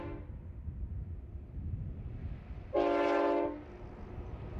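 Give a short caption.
Diesel freight locomotive horn blowing long, short, long, the pattern that closes a grade-crossing signal.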